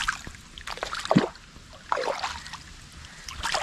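Water splashing and sloshing in several short, irregular bursts.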